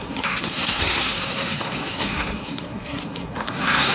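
Cheerios pouring from a plastic cereal dispenser into a plastic measuring cup: a dry, steady rattle of many small pieces, heaviest in the first couple of seconds.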